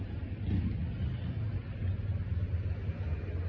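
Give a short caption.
Steady low rumble of motor-vehicle traffic.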